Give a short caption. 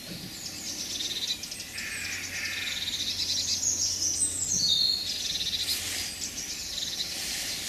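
Small woodland songbirds calling faintly, a mix of high chirps and rapid trills.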